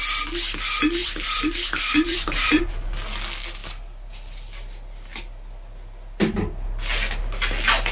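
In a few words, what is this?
balloon pump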